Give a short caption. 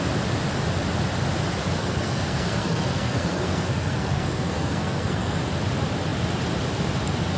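Steady beach ambience: a low, rumbling hiss of wind and distant surf with no break.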